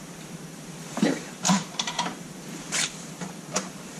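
Light plastic clicks and knocks from a plastic model tank and kit parts being handled and set down on a workbench, about half a dozen separate taps.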